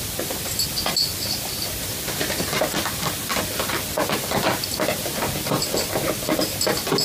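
A cat chewing a moth it has caught, giving soft, irregular crunching clicks that come thick and fast from about halfway through.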